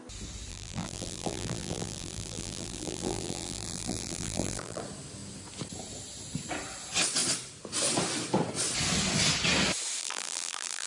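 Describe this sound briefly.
Piston ring compressor being ratcheted tight around a truck diesel piston.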